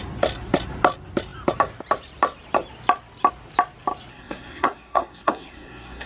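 Wooden pestle pounding chilies in a wooden mortar, a steady run of dull knocks about three a second that stops about five and a half seconds in.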